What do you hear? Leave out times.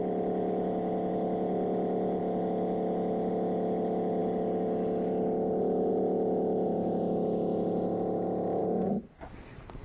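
Aircrete Harry foam generator running, with the air set to 42 psi: a steady electric pump hum as foam pours from the wand into the bucket.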